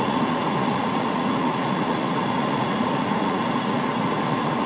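Steady airliner flight-deck noise during a descending approach: a constant rush of air and fan hum with a faint steady high whine.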